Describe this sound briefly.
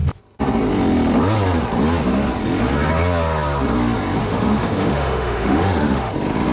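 Dirt bike engine running and revving up and down over and over as the bike is ridden and worked over a rough trail.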